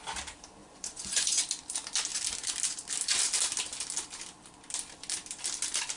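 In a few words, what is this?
card wrapper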